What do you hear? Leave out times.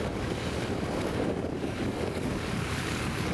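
Vintage diesel tractor engines running steadily as they pull ploughs, with wind rumbling on the microphone.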